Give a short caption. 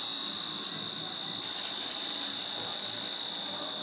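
Taler bora (palm-fruit batter fritters) deep-frying in a wok of hot oil, a steady sizzle. A steady high-pitched trill sits over it.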